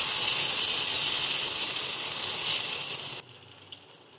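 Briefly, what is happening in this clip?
Steady hiss of suji dosa batter sizzling as it is spread with a steel ladle on a hot oiled pan.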